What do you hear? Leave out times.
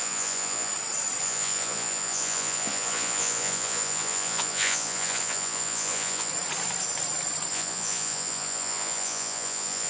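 Steady, high-pitched chorus of forest insects, with a few faint clicks.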